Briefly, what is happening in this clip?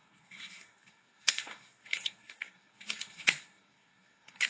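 Hard plastic toy tiles clicking and clattering as they are handled, with a little crinkling of plastic wrap.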